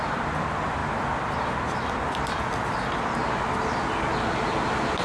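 Steady background hiss with a few small clicks as ignition-module wires and a plug connector are handled, and one sharper click near the end.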